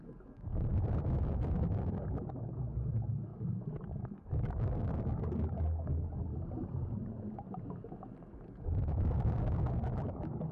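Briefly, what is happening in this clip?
Scuba diver breathing through a regulator.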